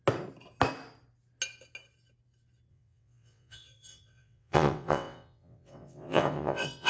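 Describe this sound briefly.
Things set down on a plastic workbench.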